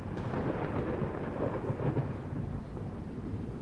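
Rolling thunder: a continuous low rumble that starts just after the beginning and swells and eases without a break.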